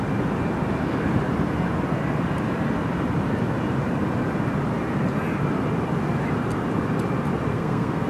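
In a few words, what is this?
cruise ship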